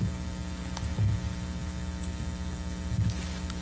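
Steady electrical mains hum, with a few faint low thumps.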